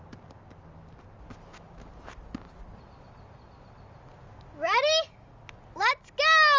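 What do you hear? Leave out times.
Soft, scattered taps of hands and feet landing on a vinyl gymnastics mat over a quiet outdoor background.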